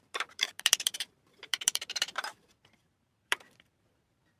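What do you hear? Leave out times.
Claw hammer driving nails into a wooden board.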